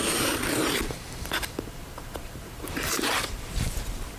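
Knife blade slitting the packing tape on a cardboard shipping box: a scratchy rasp in the first second and a louder, short rip about three seconds in, with a few light clicks of the blade against the box.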